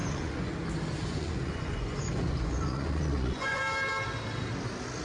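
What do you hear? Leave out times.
Urban street traffic: a steady rumble of passing cars.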